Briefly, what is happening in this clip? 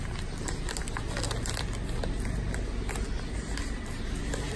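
A cookie packet crinkling and rustling in the hand, shaken to call the dogs with the sound of food.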